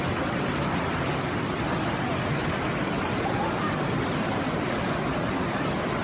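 Floodwater rushing fast along a street, a steady, even roar of water.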